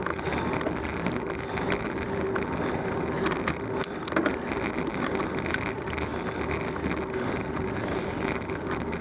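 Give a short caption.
A bicycle riding on a paved road, heard from a camera mounted on the bike: steady tyre and road noise with frequent small clicks and rattles.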